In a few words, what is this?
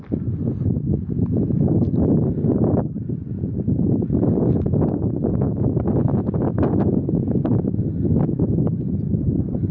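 wind, footsteps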